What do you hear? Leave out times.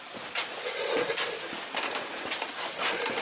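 Footsteps scuffing and knocking on rocky ground.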